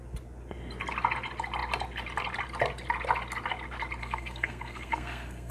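Paintbrush being swished and tapped in a jar of rinse water: light, irregular splashing and small clicks, starting about half a second in, with one sharper click near the end.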